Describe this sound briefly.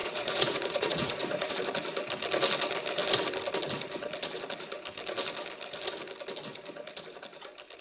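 Clockwork mechanism of a wind-up toy bear violinist running.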